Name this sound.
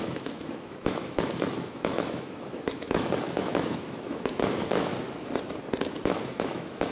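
firework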